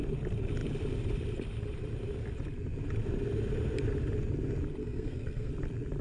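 Wind buffeting the action-camera microphone with tyre noise from a mountain bike running fast down a dirt trail, a steady low rumble. A few sharp clicks from the bike come through, about one and a half seconds in and again a little past four.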